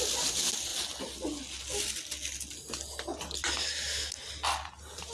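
A flock of hens and roosters pecking at scattered feed, with soft clucks now and then and a couple of sharp taps about three and a half and four and a half seconds in.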